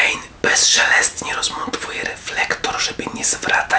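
A man speaking in a whisper.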